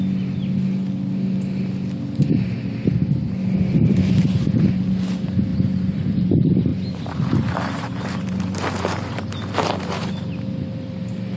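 Distant petrol lawn mowers droning steadily, with intermittent rustling close to the microphone.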